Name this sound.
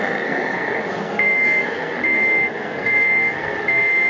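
reversing beeper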